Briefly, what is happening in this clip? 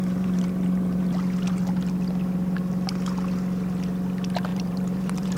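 A boat's motor running steadily as a low, even hum, with faint small splashes and ticks of water against the hull.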